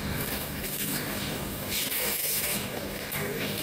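Fingers mixing polao rice on a steel plate: soft squishy rustling with a few small clicks, and a louder hissy swell about two seconds in.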